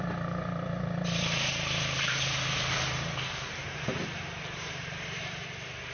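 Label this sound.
gas burner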